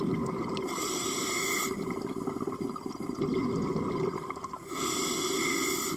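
Scuba diver breathing through a regulator underwater: two inhalations, each a hiss lasting about a second, with bubbling from the exhaled air in between.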